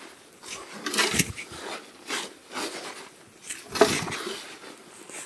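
Soil being scraped and sprinkled by hand over a set jaw-type dog trap to bury it: several soft, irregular scrapes and rustles, the loudest about three and a half seconds in.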